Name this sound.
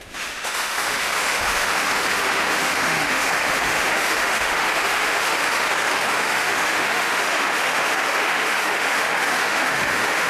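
audience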